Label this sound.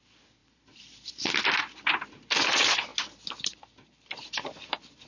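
paper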